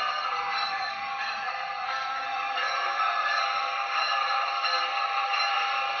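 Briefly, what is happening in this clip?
HO scale Atlas ALP-45DP model locomotive running slowly along its track, giving a steady whine over an even hiss.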